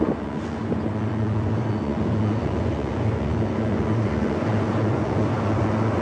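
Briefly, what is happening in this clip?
Diesel freight locomotives pulling a loaded ore train approach with their engines running, growing steadily louder.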